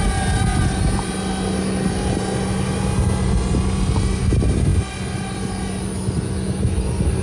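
Micro RC foam model Boeing 727 flying overhead: the thin whine of its small electric motor and propeller, wavering slightly in pitch, over a low rumble of wind on the microphone. The sound drops a little quieter about four and a half seconds in.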